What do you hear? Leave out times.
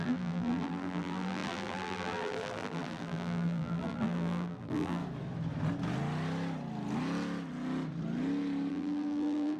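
Lifted Tahoe mud truck's engine revving up and down over and over as the truck climbs and drops through the dirt hills and holes.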